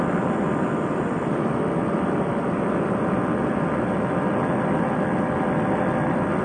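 Fresh Breeze Monster two-stroke paramotor engine and propeller running steadily at cruise power in flight, an even drone with no change in pitch.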